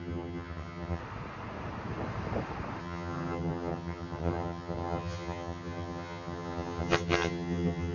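Ride noise inside a non-AC intercity bus on the move: steady engine and road rumble with wind through the open windows, and a brief loud burst of noise near the end.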